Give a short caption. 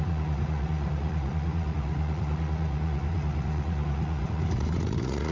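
Yamaha R7's 689 cc parallel-twin engine, breathing through an M4 exhaust, running on a roller dyno.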